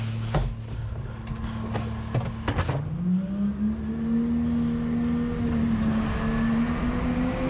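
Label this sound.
garbage truck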